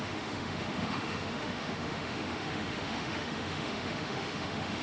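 Several large tracked hydraulic excavators running together under load as they lift a huge stone block: a steady, dense mechanical noise from their diesel engines and hydraulics.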